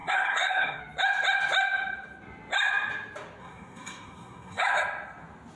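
A girl's voice mimicking a dog barking: two quick barks, then three, then two single barks with longer pauses between them.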